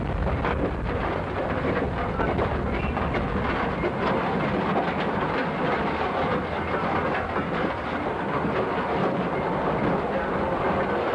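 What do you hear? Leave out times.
A heavy vehicle or machine running: loud, steady mechanical noise with irregular clatter.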